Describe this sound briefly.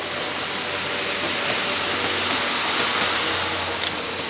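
ED75 electric locomotive hauling 12-series passenger coaches passing along the line.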